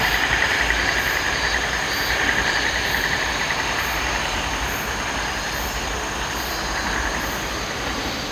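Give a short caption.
Diesel railcar engine running at a distance as a low rumble that slowly fades, under a steady high trill of insects.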